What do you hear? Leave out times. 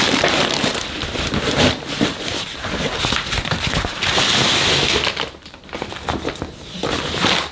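Nylon stuff sacks and a mesh drawstring bag being handled and packed.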